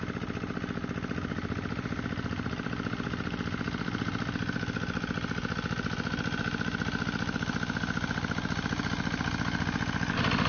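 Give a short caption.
An engine running steadily with a regular chugging pulse.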